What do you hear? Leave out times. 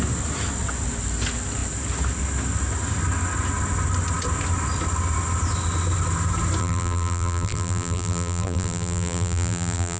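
Steady high drone of insects, with a low hum that comes and goes and scattered sharp clicks and taps of hand tools on the engine.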